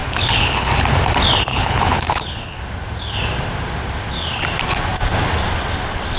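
A songbird calling over and over, short falling whistled notes alternating with thin high notes about once a second. A few sharp clicks come in the first half and again around four and a half seconds in, and a low rumble stops abruptly about two seconds in.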